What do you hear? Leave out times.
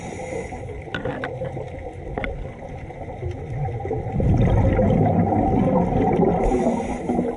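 Scuba diver breathing through a regulator underwater: bubbling gurgles from each exhale.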